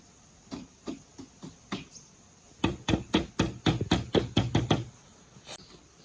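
Hard knocking strikes: a few spaced blows, then a fast run of about ten at roughly five a second, then two more near the end.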